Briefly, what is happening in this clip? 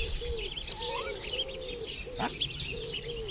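Ducklings peeping constantly as they feed, in many short, high chirps.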